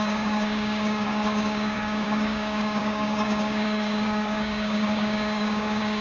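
Milling machine running steadily as an end mill engraves a wooden block: a steady motor hum over a broad hiss from the cutting.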